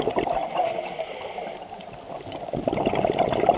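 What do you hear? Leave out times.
Scuba diver's regulator breathing heard underwater.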